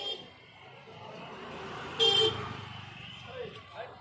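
Street traffic: a vehicle passes with a low engine rumble while a horn sounds two short toots, a brief one at the start and a louder one about two seconds in.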